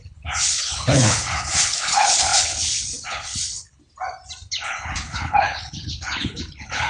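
A dog yelps or barks about a second in, a short cry falling in pitch, over a rustling hiss.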